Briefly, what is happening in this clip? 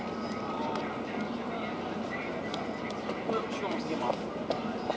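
Steady outdoor background noise with indistinct voices of people nearby.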